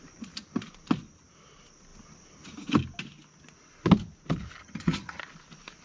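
Folding camp cot's metal frame being snapped into place: about seven sharp clicks and knocks, the loudest about two and a half and three and a half seconds in, with lighter clicks just after.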